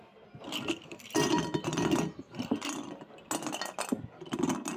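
Slate pencils clinking and clattering against one another and the pan as a hand stirs and lifts them, in repeated bursts of sharp clicks that start just under a second in.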